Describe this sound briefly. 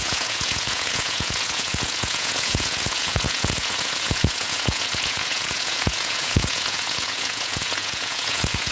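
Whole red chillies, tomatoes, shallots and garlic frying in hot vegetable oil in a wok: a steady sizzle with many sharp pops and crackles.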